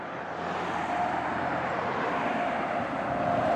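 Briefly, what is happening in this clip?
Road traffic passing on a busy highway: cars and heavy diesel trucks go by one after another, rising and fading.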